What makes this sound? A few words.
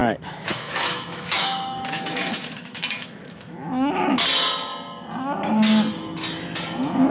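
cattle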